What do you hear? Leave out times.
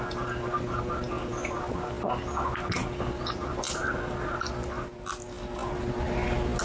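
Close-up mouth sounds of chewing and biting adobo-cooked field frog and rice, with many short, sharp crunches scattered throughout, over a steady low hum.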